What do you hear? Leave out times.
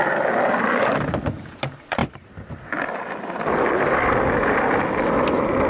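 Skateboard wheels rolling over a skatepark surface in long runs, broken by gaps and by many sharp knocks and clacks of the board.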